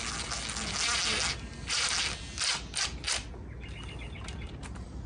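DeWalt cordless impact driver hammering on a bolt. It runs for about a second and a half, then gives a shorter burst and three quick trigger taps in a row.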